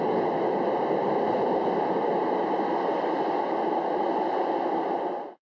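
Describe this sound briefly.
Electric train running with a loud, steady rumble and several fixed high tones.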